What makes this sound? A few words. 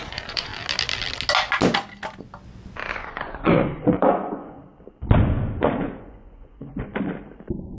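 marble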